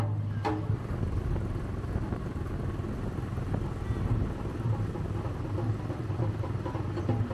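Motorcycle engine running steadily with road and wind noise, heard from the rider's seat while moving through traffic. A couple of sharp knocks come near the start.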